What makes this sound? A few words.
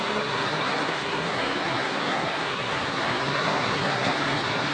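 rain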